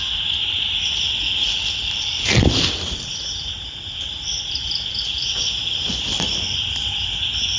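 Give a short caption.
Forest insect chorus.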